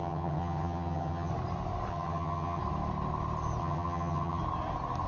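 Electric motor and gearbox of a scale RC crawler whining steadily as it crawls up a dirt slope, over a steady low mechanical hum.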